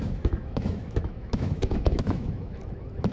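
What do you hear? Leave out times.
Aerial fireworks display: shells bursting one after another in a constant run of bangs and booms over a low rumble. Several times, crackling, fizzing showers join in over the bangs.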